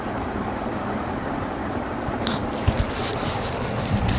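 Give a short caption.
Crompton Greaves High Breeze ceiling fan running, a steady even whir of the motor and moving air.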